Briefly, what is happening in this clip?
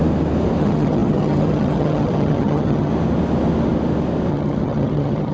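Rotax 912 UL four-cylinder engine and propeller of a light aircraft in cruise flight at about 5000 RPM, heard from inside the cockpit as a steady drone with rushing wind.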